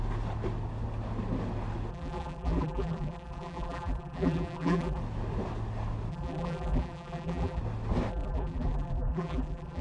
Kos, Greece, at sea level